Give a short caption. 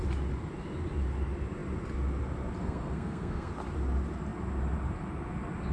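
Steady low outdoor rumble with an even background hiss and a few faint ticks, the unidentified sound he strains to hear in the undergrowth.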